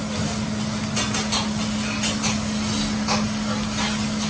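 Metal spatula scraping and clacking on a hibachi flat-top griddle as food is turned, a few short sharp clicks over a steady low hum.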